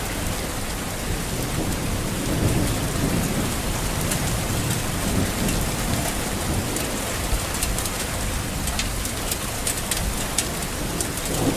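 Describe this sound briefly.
Heavy rain falling steadily.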